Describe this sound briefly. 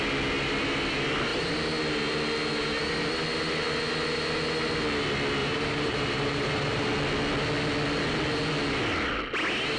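Syma X5C quadcopter's four brushed motors and propellers buzzing in flight, heard up close through its onboard camera.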